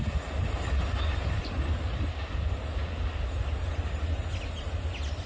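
Freight trains rolling through, with empty flat wagons and class 18E electric locomotives on the move: a steady low rumble of wheels and wagons on the rails, with a few faint clicks.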